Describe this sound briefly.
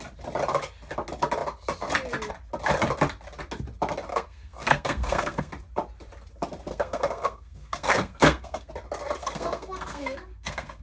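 Plastic sport-stacking cups being stacked and unstacked at speed, a rapid run of sharp clacks and clatters of cups hitting each other and the table during a timed cycle race.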